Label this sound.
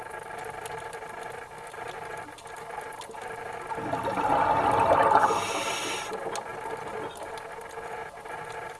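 scuba regulator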